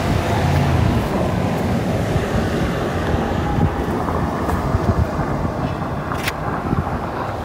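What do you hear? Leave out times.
Outdoor background noise: a steady low rumble with a few faint clicks scattered through it.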